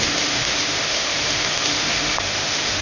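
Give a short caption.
Whole garlic cloves frying in plenty of oil in an enamel pan: a steady sizzle with a few sharp pops of spitting oil.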